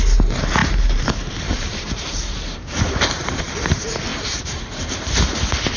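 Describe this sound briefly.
Rustling and scratching as fingers handle a cotton shirt and its paper-like care label, with a few sharp clicks.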